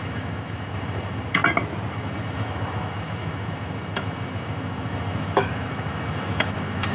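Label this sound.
cookware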